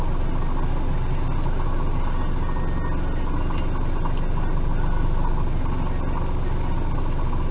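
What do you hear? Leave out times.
Steady low hum of a stopped vehicle's engine idling, heard from inside the cabin.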